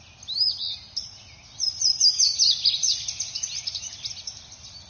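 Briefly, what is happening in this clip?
Birds singing.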